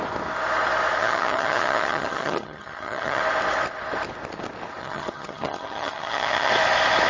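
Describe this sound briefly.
Fire truck's engine and bumper-mounted pump running steadily under load, supplying a hose line that is spraying water, with a few brief dips in the sound.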